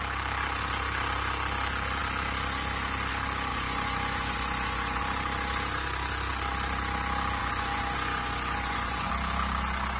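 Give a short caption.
Jean Comby single-oscillating-cylinder toy steam engine running steadily under steam.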